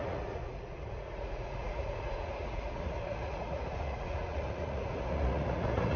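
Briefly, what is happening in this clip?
VL10U electric locomotive hauling a container freight train past at speed.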